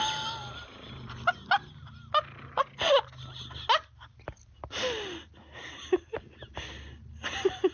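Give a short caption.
A woman laughing in short bursts.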